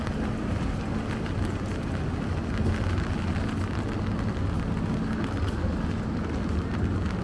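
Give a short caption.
Rainy city street traffic: a steady wash of road vehicles passing.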